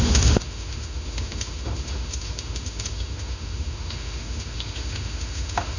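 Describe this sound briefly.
Oil sizzling in a frying pan with vegetables, with scattered small crackles and pops.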